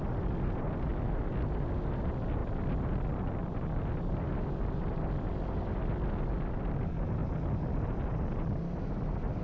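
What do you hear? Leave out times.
Steady drone of a moving vehicle's engine mixed with wind noise on the microphone. It holds constant, with no rev changes or breaks.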